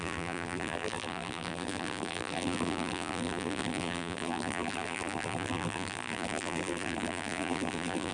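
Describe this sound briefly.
A loft of domestic pigeons cooing steadily, with scattered sharp clicks and wing flaps as birds are driven out of their wire cages with a stick.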